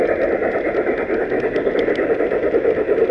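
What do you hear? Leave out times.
Steady running noise of a large-scale model steam locomotive and its train rolling on the track, heard from up close on the tender.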